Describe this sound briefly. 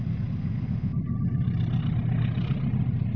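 Diesel locomotive passing close by with passenger coaches.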